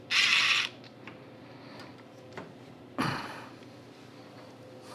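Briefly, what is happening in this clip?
Cordless DeWalt Atomic driver spinning out the starter motor's mounting bolts in two short runs.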